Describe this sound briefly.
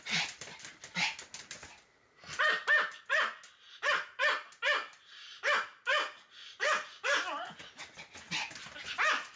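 A Pomeranian barking over and over in quick runs of barks, with a few short pauses between the runs.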